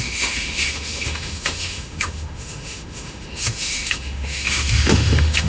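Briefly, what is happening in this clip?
Person eating lo mein and fried rice: quiet chewing with many light clicks.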